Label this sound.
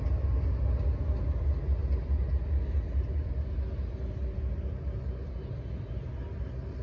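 freight train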